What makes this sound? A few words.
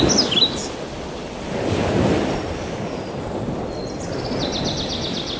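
bird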